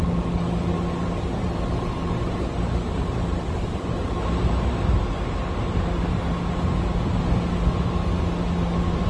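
Steady motor hum over a low rumble, dropping away abruptly just before the end.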